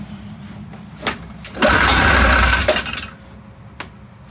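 1979 Yamaha Enticer 340 snowmobile's two-stroke engine being started: after a low hum, it cranks and fires loudly for about a second, starting about two seconds in, then dies back down, during choke adjustments on a hard-starting engine.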